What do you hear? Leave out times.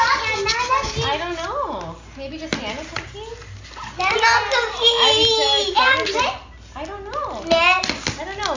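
Young children squealing, shrieking and babbling excitedly without clear words.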